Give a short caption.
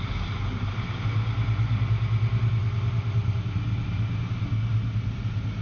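Heavy truck tractor's diesel engine running steadily at low speed, a deep drone.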